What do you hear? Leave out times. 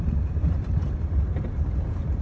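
Steady low rumble of a 1997 Ford F350's 7.3-litre Power Stroke turbo-diesel V8, heard inside the cab while the truck is driving.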